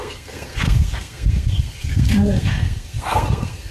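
A man breathing hard and grunting with effort as he does crunches: three heavy exhales about a second apart, the middle one voiced into a short wavering grunt.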